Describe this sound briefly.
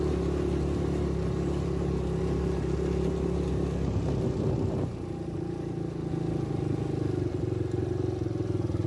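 A 250cc Lida ATV engine running while the quad is ridden, a steady drone.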